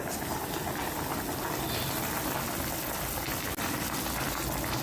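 Pork stew broth with cabbage boiling in a stainless steel pot, a steady bubbling with many small pops that grow busier about three seconds in.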